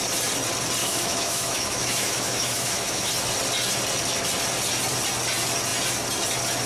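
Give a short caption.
Copper rod take-up coiling machinery running as rod is laid into rings: a steady mechanical din with a low hum and a faint high whine.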